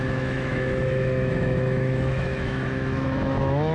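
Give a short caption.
Snowmobile engine running under way on a trail, holding a steady pitch for long stretches, with throttle changes.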